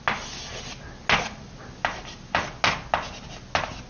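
Chalk writing on a blackboard: a run of short, sharp chalk taps with faint scratching between them, spaced out at first and coming quicker in the second half.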